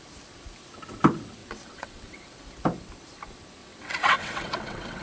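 Small clicks and two sharp knocks in a fishing boat, then a steady motor drone starts about four seconds in.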